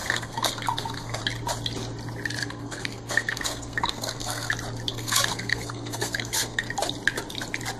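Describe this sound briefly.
Cucumber and mint juice dripping and trickling from a mesh strainer into a bowl: many small, irregular drips over a steady low hum.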